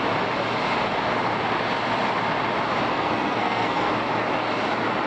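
Boeing 787-8 airliner's Rolls-Royce Trent engines running steadily at idle during pushback: an even, loud rushing noise with a faint steady whine.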